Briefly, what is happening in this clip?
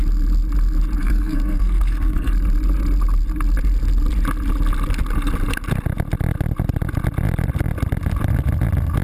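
Steady loud rumble and rattle of riding a dirt trail, picked up by a GoPro HD2 mounted at the saddle.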